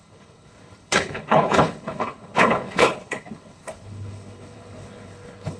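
A run of sharp plastic and metal clacks and knocks as the quick disconnect and beer line fittings are handled and pushed onto the fermenter's post. About four seconds in, a low steady fridge hum sets in.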